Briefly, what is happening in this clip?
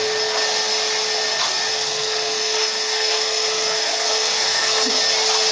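Shop vacuum running steadily: a loud motor whine over a strong rush of air.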